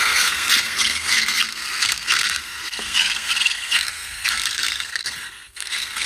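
Cordless drill spinning a wire wheel brush against old painted wooden balusters, stripping off the flaking paint: a harsh steady hiss with short high-pitched chirps, pausing briefly about five and a half seconds in.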